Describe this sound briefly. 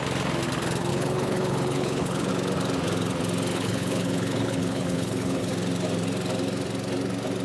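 Hayter Spirit 41 petrol lawnmower running at a steady speed while cutting grass, its engine no longer surging since the carburettor seal rings were replaced.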